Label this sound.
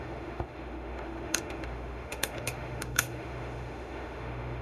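clicks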